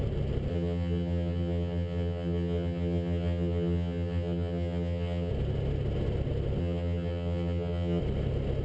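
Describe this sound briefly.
Helicopter in flight heard from inside the cabin: a loud, steady drone of engine and rotor that does not change.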